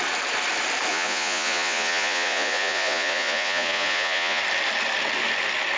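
Model trains running on layout track: a dense, steady clatter of small wheels on the rails, with a faint whine through the middle as a long passenger train passes close by.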